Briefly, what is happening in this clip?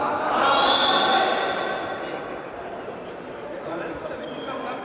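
Indoor football match in a reverberant sports hall: the ball being kicked and bouncing on the wooden floor.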